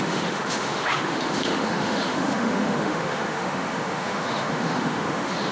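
Steady, quiet background noise with no distinct source, and a faint short rising chirp about half a second in.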